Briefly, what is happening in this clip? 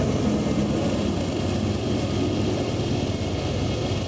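Freight train of covered hopper cars rolling past at speed.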